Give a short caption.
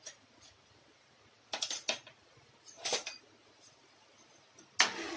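A metal ladle knocking and scraping against a metal kadai while stirring cubes of yam in water: scattered sharp clinks.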